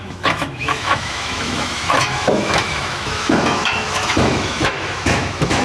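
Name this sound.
hammer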